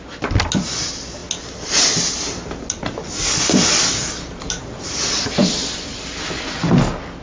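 Steam iron giving four short hissing puffs of steam while it presses fabric, with a few knocks as the iron is handled and set down.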